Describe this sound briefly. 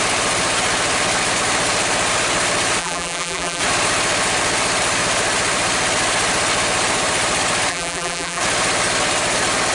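Sawmill machinery running steadily with no log in the cut: a loud, even drone with a few steady tones, unchanging throughout.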